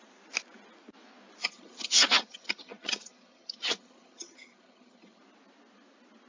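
A string of short, sharp mechanical clicks and knocks, the loudest a close pair about two seconds in, over a faint steady hiss.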